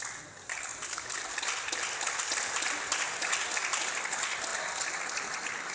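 Audience applauding: it starts with a few scattered claps, swells into full applause within about a second, and eases off near the end.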